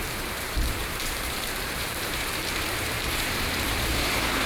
In the temple, Rainy weather, Traffic Sound
Sony PCM D50+ Soundman OKM II